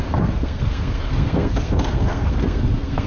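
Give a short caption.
Wind buffeting the microphone in a steady rush, over a low rumble with many scattered knocks and rattles, as from a camera riding fast downhill.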